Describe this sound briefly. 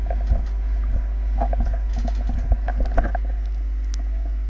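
Soft rustles and small clicks from a person shifting and rubbing his face close to the microphone, over a steady low electrical hum.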